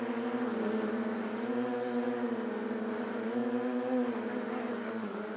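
Multirotor drone's motors and propellers running in flight, a steady buzzing whine whose pitch wavers up and down as it manoeuvres. The pitch dips briefly and comes back up near the end.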